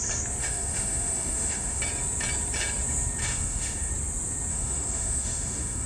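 Cats eating wet food from metal dishes, with irregular small clicks of chewing and dish contact, over a steady high-pitched drone of cicadas and a low rumble.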